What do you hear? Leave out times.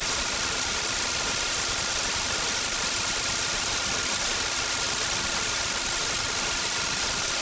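A single pure sine-wave test tone at 11388 Hz, very high-pitched and held perfectly steady, played to test speakers or to shake water and dust out of them.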